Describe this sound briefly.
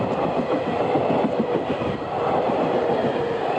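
Wagons of a long freight train loaded with shipping containers rolling past close by, with a steady loud rumble and a constant run of wheel clicks over the rail joints.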